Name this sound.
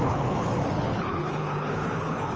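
car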